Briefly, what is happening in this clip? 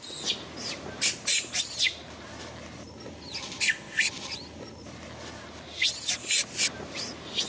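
Long-tailed macaques screaming.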